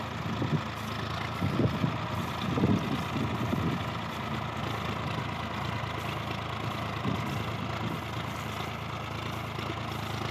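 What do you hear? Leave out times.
Swaraj 855 tractor's three-cylinder diesel engine running steadily under load while pulling a plough through a field.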